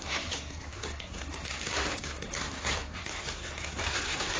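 Gift-wrap paper crinkling and tearing as a wrapped box is unwrapped by hand: a run of rustles and crackles, loudest near the end.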